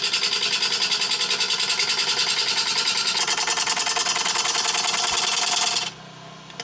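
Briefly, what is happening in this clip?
Turning gouge cutting a spinning sycamore blank on a wood lathe, giving a fast, even rattle.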